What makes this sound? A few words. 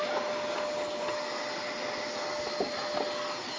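motor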